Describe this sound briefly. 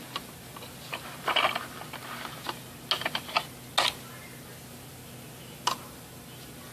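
Plastic parts of a Braun Citromatic 2 citrus juicer clicking and knocking as they are handled, with the reamer cone and strainer lifted off the base.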